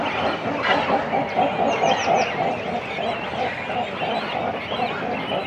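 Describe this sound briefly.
Cormorant nesting colony at close range: adults and chicks calling on the nests in a dense, unbroken chorus, with other birds calling behind.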